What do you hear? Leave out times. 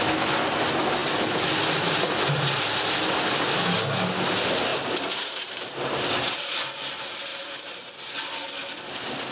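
Steady running noise of workshop machinery with a thin high whine held throughout and a few scattered metallic clicks.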